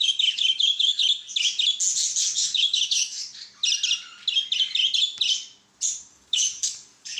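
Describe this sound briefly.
A flock of budgerigars chattering and warbling, rapid strings of high chirps and squawks overlapping almost without pause.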